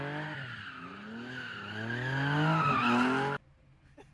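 Sports car engine revving up and down while its tyres squeal through a drift. The sound cuts off suddenly about three and a half seconds in, leaving a few faint clicks.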